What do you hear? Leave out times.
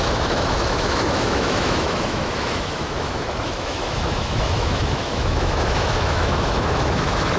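Sea waves breaking and washing over the boulders of a rock jetty, with wind buffeting the microphone.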